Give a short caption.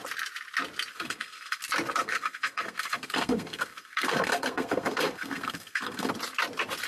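Workshop clatter of tools and parts being handled.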